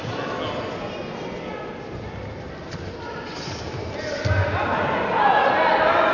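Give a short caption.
Coaches and spectators shouting over the dull thuds of kicks and punches landing in a full-contact karate bout.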